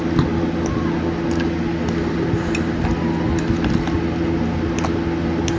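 A thick cream cheese, spinach and artichoke mixture being stirred in a glass bowl: soft squishing, with scattered light clicks of the utensil against the glass. A steady low hum runs underneath.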